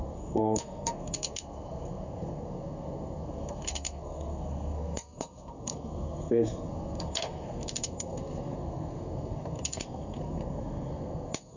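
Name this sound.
torque wrench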